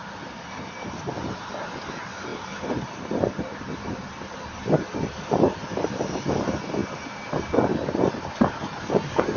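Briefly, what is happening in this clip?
Road and engine noise of a moving truck heard from its open bed.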